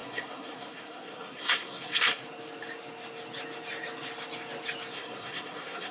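Soft cloth rubbing back and forth over an alcohol-and-water-dampened, embossed magazine image, lifting the ink to distress it. Faint short strokes come about two a second, with two louder scrubs about two seconds in.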